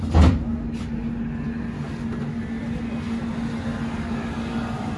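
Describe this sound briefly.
Steady cabin hum of a standing city bus.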